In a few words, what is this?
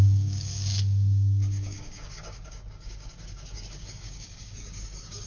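marker pen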